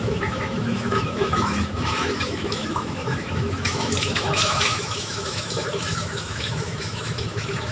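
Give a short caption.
Water running steadily from a tap into a plastic bucket.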